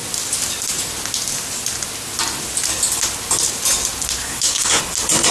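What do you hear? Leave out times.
Cockatiel pecking and husking seeds from a millet spray: irregular small crackles and clicks.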